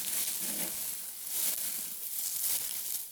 Sound effects > Human sounds and actions
Walking on Grass 2
recorded on a Zoom H2n
Walking, feet, grass